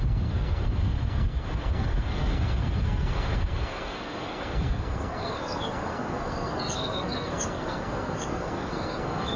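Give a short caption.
Surf breaking on a rocky shore with wind buffeting the microphone, a loud rushing sound with deep rumble.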